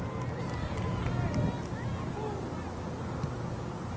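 Faraway shouts and calls from players and coaches on an outdoor soccer field, too faint to make out as words, over a steady low rumble.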